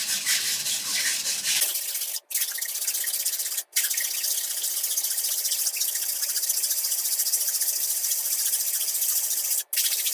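Wire whisk scraping fast against a fine-mesh metal strainer, working beaten raw eggs through it into a metal bowl: a steady, rapid, scratchy rasping that breaks off for an instant three times.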